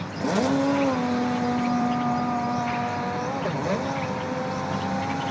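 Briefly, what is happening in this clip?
Electric motor of a Hobbyking Princess RC speedboat running with a steady whine.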